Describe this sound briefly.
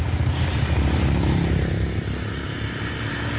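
Honda GX35 four-stroke brush cutter engine running, its pitch wavering up and down.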